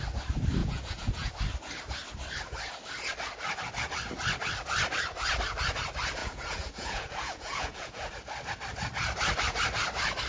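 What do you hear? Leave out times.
A wet cloth scrubbed back and forth over a mattress's fabric cover: a steady run of quick rubbing strokes.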